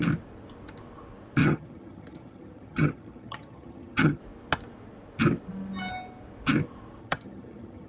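Computer mouse button clicking, single sharp clicks about every second and a half, eight or so in all, as a web list randomizer is re-run again and again.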